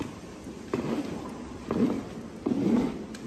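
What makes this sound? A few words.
cow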